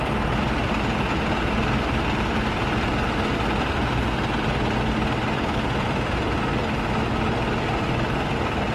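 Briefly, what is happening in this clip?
A fire engine runs amid steady street traffic noise.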